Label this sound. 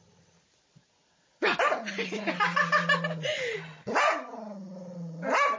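dog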